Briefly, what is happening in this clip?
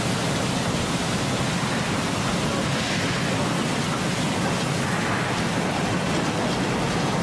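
Bubble-type potato strip washing machine running: its tank of water churned by air bubbles and overhead spray nozzles makes a loud, even rushing of water.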